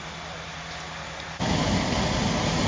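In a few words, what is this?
balloon burner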